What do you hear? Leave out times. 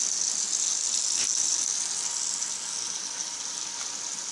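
Kitchen faucet running, a steady hiss of water with a few small shifts in level.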